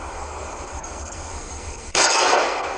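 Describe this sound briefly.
Seven pistol shots fired during an IDPA stage.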